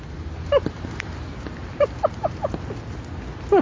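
Steady rain, with a woman's short bursts of soft laughter: a quick run of chuckles about two seconds in and more laughter starting near the end.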